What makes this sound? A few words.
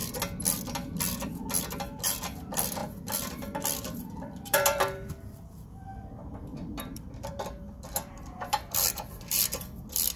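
ratchet wrench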